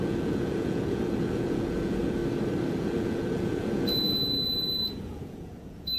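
Philips Airfryer's fan running with a steady hum, then switching off and winding down about two-thirds in, followed by long high-pitched beeps, one right away and another near the end: the timer has run out and the cooking cycle is done.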